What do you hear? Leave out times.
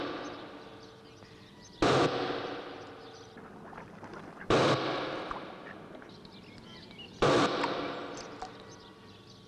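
Rolls-Royce Spey turbofan running on test in a hush house, loud and steady in three long stretches.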